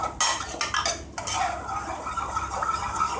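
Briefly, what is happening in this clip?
A steel ladle stirring cooked moong dal and water in an aluminium pressure cooker, clinking against the pot a few times.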